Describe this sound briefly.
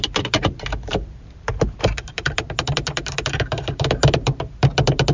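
Long fingernails tapping fast on a car's interior trim, a dense run of clicks that ends on the steering wheel.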